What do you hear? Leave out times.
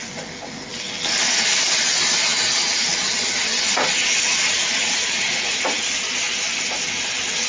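Coated potato slices shallow-frying in oil in a nonstick pan, sizzling steadily.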